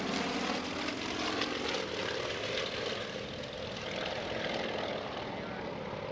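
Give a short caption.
Three Yakovlev Yak-52TW aerobatic planes flying overhead in formation, their nine-cylinder radial engines and propellers droning steadily.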